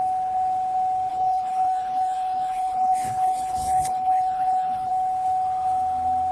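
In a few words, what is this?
car chime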